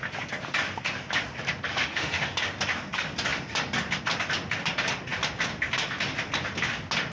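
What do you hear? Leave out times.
Hooves of several horses walking across a footbridge deck, a dense, continuous run of hoof strikes.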